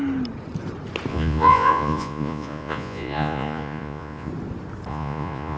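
A horse cantering and jumping, its hoofbeats thudding on the dirt footing of a riding arena. Over them come a few short vocal exclamations, the loudest a rising call about one and a half seconds in.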